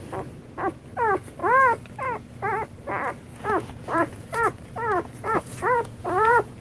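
Newborn standard poodle puppy crying in a rapid string of short squeals, about two or three a second, each rising then falling in pitch.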